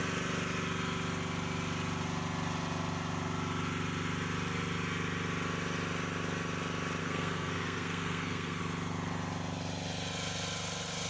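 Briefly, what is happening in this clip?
Portable generator engine running steadily with an even, unbroken drone.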